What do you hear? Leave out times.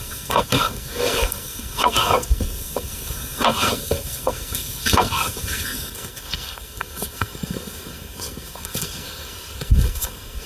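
Garlic being peeled and cut with a small knife on a wooden cutting board.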